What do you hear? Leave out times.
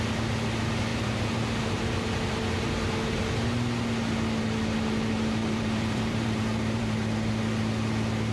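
Aerobatic plane's engine and propeller drone heard inside the cockpit: a steady low hum under a constant rush of noise.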